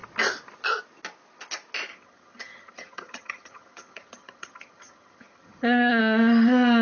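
A woman giggling in short, breathy bursts. About five and a half seconds in, a loud, steady vocal note is held for a couple of seconds.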